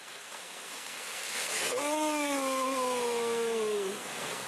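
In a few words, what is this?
ocean waves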